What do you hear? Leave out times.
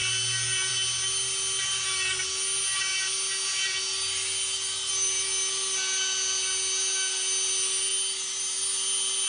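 Dremel rotary tool running at a steady pitch, its 1/8-inch cone-shaped Saburrtooth eye cutter bit grinding into poplar to cut a tighter crease around a carved eyelid.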